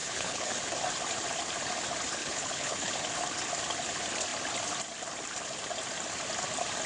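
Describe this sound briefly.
Small, shallow rocky brook babbling and trickling over stones, a steady, unbroken rush of water.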